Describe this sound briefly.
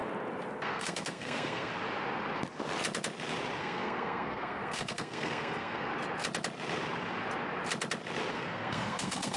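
Machine guns, an M240 7.62 mm and an M2 .50-calibre Browning, firing short bursts and longer strings of rapid shots, each burst trailing off in echo.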